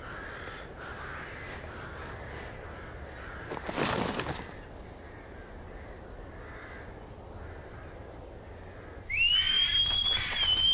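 Crows cawing in the background of a quiet wood. About nine seconds in, a loud whistle starts suddenly and holds one high note for about three seconds.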